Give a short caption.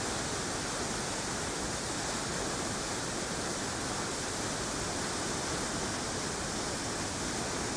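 Muskingum River in flood pouring over a low dam, a loud, steady rush of churning whitewater; the river is running very high after days of heavy rain.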